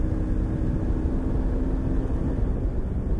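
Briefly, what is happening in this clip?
Motorcycle engine running at road speed, its note rising slowly and dropping back a couple of times as the rider changes gear, under a heavy rumble of wind on the microphone.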